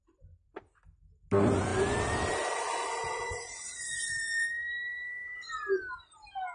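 Bosch 950-watt circular saw mounted under a homemade saw table, switched on about a second in: its motor whine climbs quickly to speed and runs steadily as a board is cut at an angle. Near the end it is switched off and the whine falls as the blade coasts down.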